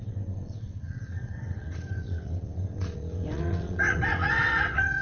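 A rooster crowing: one long crow in the second half that rises, breaks into a few segments and ends on a long held note that drops away. A fainter, more distant crow comes about a second in.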